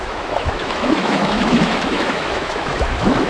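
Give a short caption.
Shallow river water rushing over riffles around a moving kayak, with kayak paddle blades splashing into the water at irregular intervals.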